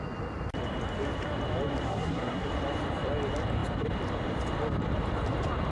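Indistinct distant voices over steady open-air background noise, with a faint steady high-pitched whine throughout.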